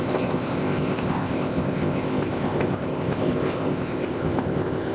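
Steady noise of a motorcycle under way in city traffic, its engine and road noise running without a break.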